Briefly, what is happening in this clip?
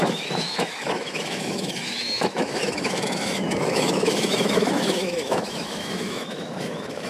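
R/C monster trucks racing across a dirt course: motors and gears whining under full throttle, with short high rising whines as they accelerate, over the rush of tyres on loose dirt.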